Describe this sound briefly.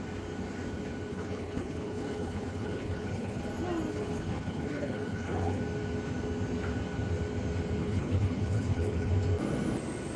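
Steady machinery hum with a few held whining tones, heard in a jet bridge at the door of a parked airliner.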